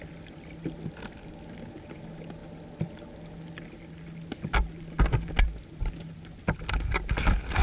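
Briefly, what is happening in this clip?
Irregular muffled knocks, taps and bumps, some in quick clusters, with brief swishes of water, picked up underwater by a GoPro in its waterproof housing on a chum pot rig. A faint steady low hum runs underneath.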